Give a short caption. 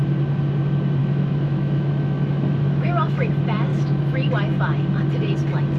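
Airbus A319 cabin noise with the jet engines idling.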